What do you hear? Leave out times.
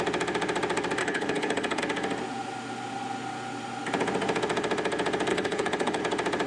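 Milling machine running with an offset boring head taking an interrupted cut on a steel drill-rod cam blank.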